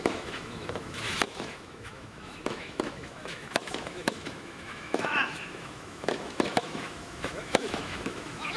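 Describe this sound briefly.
Soft tennis rally: a hollow rubber ball struck by rackets and bouncing on the court, heard as a long series of sharp, separate pops.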